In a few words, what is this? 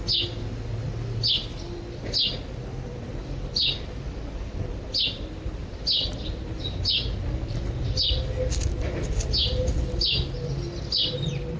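bird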